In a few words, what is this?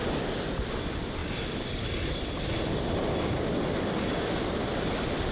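surf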